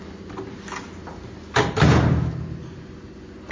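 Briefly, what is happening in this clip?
Microwave oven being loaded and started: a knock with a brief ring as something is set inside, a small click.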